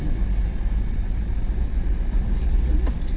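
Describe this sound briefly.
Steady low rumble of a car in slow traffic, heard from inside the cabin: engine and tyre noise on a rough road surface.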